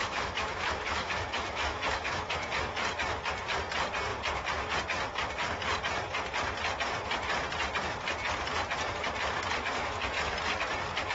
Soundscapes > Indoors
Traditional Korean Textile Machines – Ganghwa Workshop Rhythms
UID: KR-GANGHWA-251108-1130-006 Recorded at the Sochang Experience Center in Ganghwa-eup, Ganghwa Island, Korea. Two traditional textile weaving machines operate side by side, each following its own rhythm, converging and separating in stereo space.
machinery, textile, looms, weaving, korea, factory, field-recording, rhythm, stereo, ganghwa